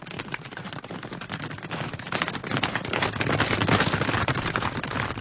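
Hoofbeats of a large herd of horses galloping on a dirt track: a dense, rapid drumming of many hooves that grows louder about two and a half seconds in.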